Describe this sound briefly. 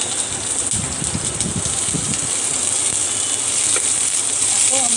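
Chopped onions sizzling in hot oil with cumin seeds in a frying pan.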